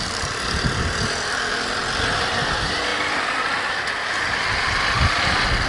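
Motorcycle engine running steadily as the bike is ridden at low speed, with road noise.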